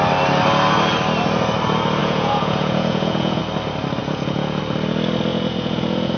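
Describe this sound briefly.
Several small dirt-bike engines running.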